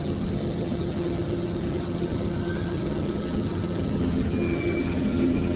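Hydraulic power unit of a scrap metal baler running: a steady hum with a pump whine that grows louder about four seconds in, and a few faint high metallic squeaks.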